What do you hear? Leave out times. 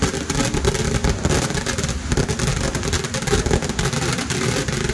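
Temple fireworks barrage: a dense, unbroken run of explosions from ground-fired shells and firecrackers, the bangs following so fast that they merge into one continuous rumble.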